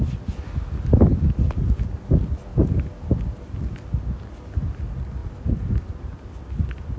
A stroll through an industrial estate
A walk on a windy day through an industrial estate
Road, beeps, estate, industrial, general-noise, Cars